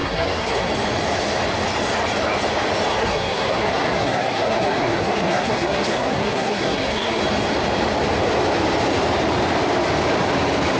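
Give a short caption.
Covered grain hopper cars of a long, heavy BNSF freight train rolling steadily past, steel wheels clicking over the rail joints with a continuous rumble. Faint high wheel squeals come through now and then.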